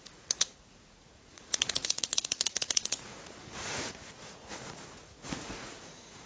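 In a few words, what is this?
pen click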